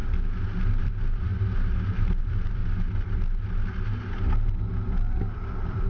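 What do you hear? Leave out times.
A car driven through an autocross course, heard from a camera on the outside of the passenger door.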